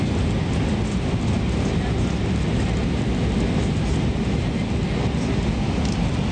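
Steady cabin noise inside an Airbus A320-200 descending to land: engine and airflow rumble, heaviest in the low end, with a faint steady hum above it.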